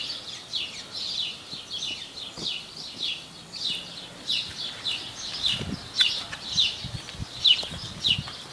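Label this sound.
bird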